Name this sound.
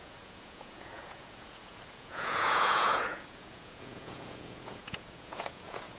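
breathing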